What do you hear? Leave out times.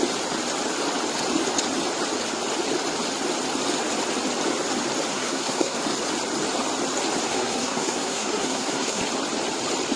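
Small waterfall cascading over rocks into a stream: a steady rush of water.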